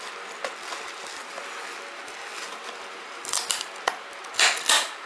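Clear plastic shrink-wrap being pulled off a DVD case: light rustling and ticks, then several sharp crinkles in the last two seconds, the loudest near the end.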